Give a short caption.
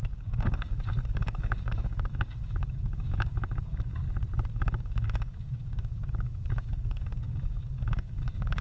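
Vehicle driving over a rough dirt road, heard from inside the cabin: a steady low rumble of engine and tyres, with frequent short knocks and rattles as it goes over bumps.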